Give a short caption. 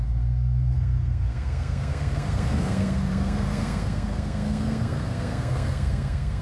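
Land Rover Discovery 2 engine running under load as it ploughs through a deep mud hole, its tyres churning and throwing muddy water.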